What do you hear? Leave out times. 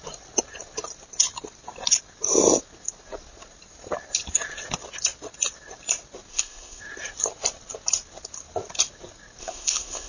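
A person eating close to the microphone: chewing and biting with many small sharp mouth clicks and smacks.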